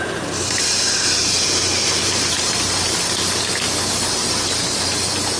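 Aerosol can of shaving foam spraying with a steady hiss that starts about half a second in.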